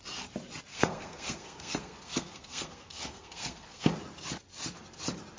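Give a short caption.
Chinese steel cleaver slicing lean pork on a wooden chopping block.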